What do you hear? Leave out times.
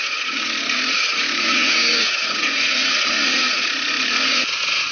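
Dirt bike engine revving up and down over rough trail close to the microphone.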